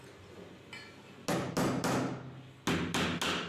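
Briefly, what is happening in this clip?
Corded electric drill with a spade bit boring two dowel holes through a wooden jig into the board beneath, in two long bursts with a whine that rises and falls. Earlier, a quick run of sharp knocks on the wood.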